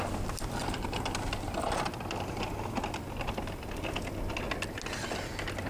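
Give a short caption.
Light, irregular clicking and tapping from a spinning rod and reel being handled.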